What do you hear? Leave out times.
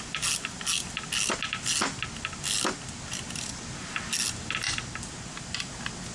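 Hand ratchet wrench clicking in several quick runs with short pauses, backing out the mounting bolts of an outboard's vacuum lift pump.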